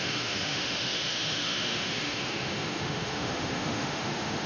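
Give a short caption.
Industrial strawberry bubble-washing machine running: a steady rush of water from the spray bars and bubbling wash tank, mixed with the running of the machine's conveyor drive.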